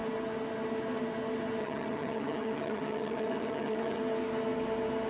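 LeBlond Regal servo-shift engine lathe running under power, its headstock gearing and feed train giving a steady whine made of several tones, with no change in speed. The carriage is traversing under power feed.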